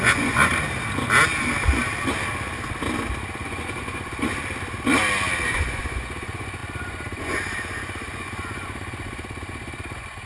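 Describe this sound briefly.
Several dirt bike engines revving at once, their pitches rising and falling over one another.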